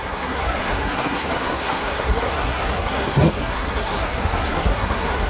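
Wind buffeting the microphone: a steady rushing noise with a heavy, gusting low rumble. About three seconds in there is one brief pitched sound that rises and falls.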